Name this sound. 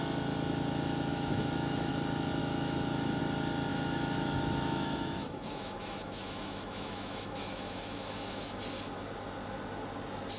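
paint sprayer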